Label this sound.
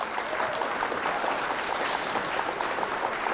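applause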